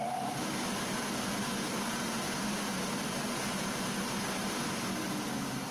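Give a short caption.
A 2.2 kW centrifugal dust-collector blower from a Corvette 66 chip extractor, having just been switched on, running at full speed with a loud, steady rush of air.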